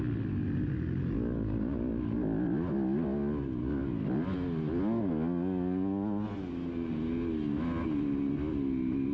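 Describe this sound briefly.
Yamaha motocross bike's engine revving hard and backing off again and again under racing.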